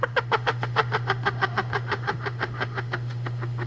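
A woman's high-pitched cackling laugh: a fast run of short 'ha' pulses, about seven a second, that tails off and fades near the end.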